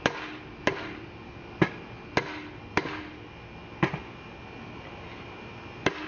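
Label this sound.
knife chopping wood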